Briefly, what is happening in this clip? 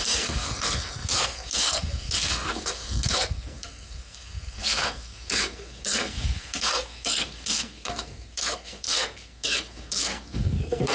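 Sautéing in a pan: a steady sizzle of frying with a spatula or ladle scraping and knocking against the pan as the food is stirred.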